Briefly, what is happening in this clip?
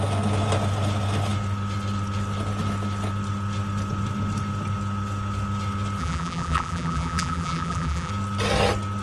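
A small metal lathe's motor and spindle start up and run with a steady hum and a thin whine.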